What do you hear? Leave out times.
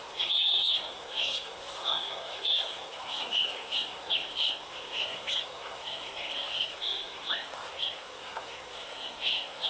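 Wild nature ambience.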